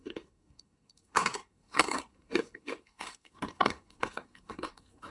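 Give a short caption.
A person biting and chewing hard, crunchy pieces: crisp crunches in quick succession.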